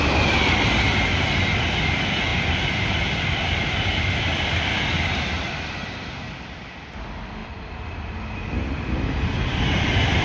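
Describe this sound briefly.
A train running on the tracks: a steady low rumble, with two swells of a higher hiss.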